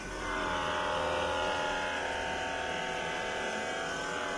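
Handheld electric percussion massage gun running against the side of the armpit: a steady motor buzz whose pitch drifts slightly.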